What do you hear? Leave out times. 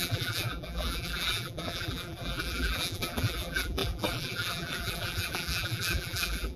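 Barbecue sauce being stirred in a stainless steel saucepan, the utensil scraping steadily around the pan.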